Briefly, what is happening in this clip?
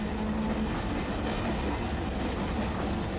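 Tosaden streetcar running along street track, heard from inside the cab: a steady rumble of wheels on rails.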